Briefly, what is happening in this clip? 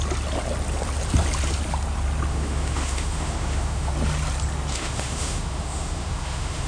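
Canoe being paddled: paddle strokes splashing in the water.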